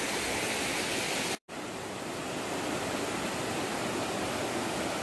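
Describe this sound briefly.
Stream water rushing in white rapids over rock slabs and boulders, a steady dense rush.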